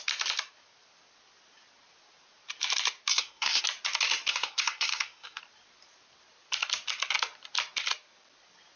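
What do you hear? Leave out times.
Typing on a mechanical keyboard.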